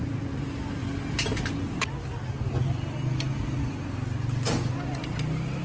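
Steady low rumble of a motor vehicle engine running, with about five sharp metallic clinks of hand tools on a Honda CD 100's exposed clutch assembly.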